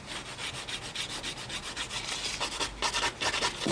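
A hand nail file rasping back and forth over an extended nail in quick, even strokes during the final filing and shaping.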